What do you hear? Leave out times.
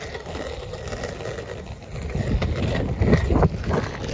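Skateboard wheels rolling over rough, cracked asphalt.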